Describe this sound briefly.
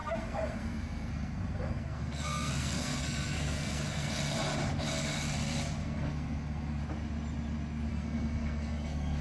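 Diesel garbage truck running steadily.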